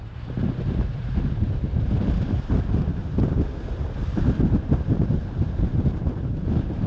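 Wind buffeting the microphone of a camera mounted on top of a moving off-road vehicle's windshield, over a low, uneven rumble of tyres on a dirt and gravel road.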